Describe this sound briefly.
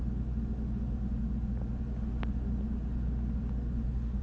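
Steady low drone of a drilling rig's onboard machinery, a constant hum that does not change in pitch.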